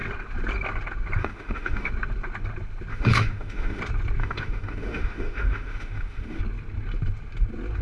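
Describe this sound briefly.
Dirt bike engine running at low speed as the bike crawls over loose rock.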